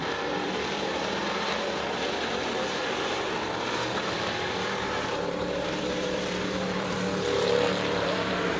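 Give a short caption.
Dirt-track stock car engines racing around a clay oval, several cars at once, their pitch rising and falling as they go through the turns.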